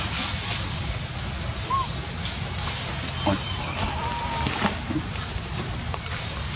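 Forest ambience: a steady high-pitched insect drone over a low rumble, with a few light clicks and two brief faint chirps.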